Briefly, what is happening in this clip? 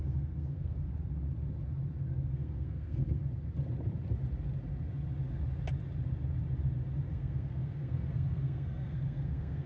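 Car driving on a city street: a steady low rumble of engine and tyre noise.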